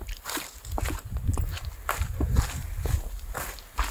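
A hiker's footsteps crunching over dry grass and stony ground, irregular steps several times a second, over a low rumble on the microphone.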